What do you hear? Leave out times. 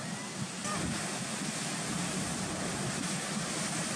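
Surf washing steadily over rocks.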